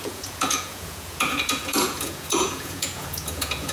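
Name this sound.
hand tool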